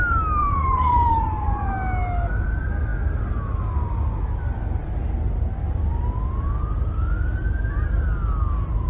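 An emergency vehicle's siren in a slow wail, its pitch rising and falling about every five seconds, over a steady low rumble.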